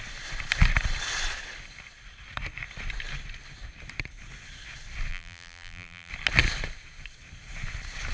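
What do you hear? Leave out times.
Skis swishing through deep, soft snow in a run of turns, each turn a hiss that swells and fades, over a low rumble of wind on the microphone. A few sharp knocks come through.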